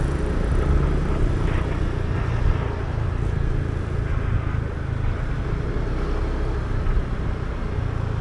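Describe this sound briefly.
Motorbike ridden through town traffic, heard from the rider's seat: the engine runs steadily under a heavy low rumble of wind and road noise.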